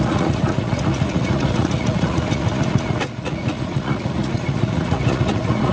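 Steam road roller running as it drives slowly past, a steady mechanical clatter of its engine and gearing with a low hum underneath. The sound dips briefly about halfway through.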